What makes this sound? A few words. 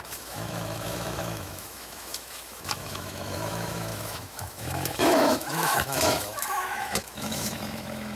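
tiger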